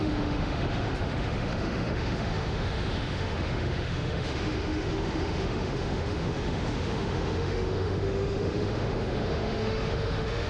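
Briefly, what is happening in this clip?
Motorcycle engine running on the move, its pitch rising several times as the bike accelerates, over steady wind and road noise.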